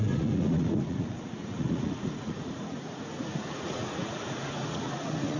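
Steady rushing outdoor noise, with a faint low hum coming in near the end.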